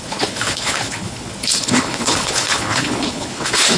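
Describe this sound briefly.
A person chewing food close to the microphone, faint, with a handful of short sharp clicks and crunches through the chewing.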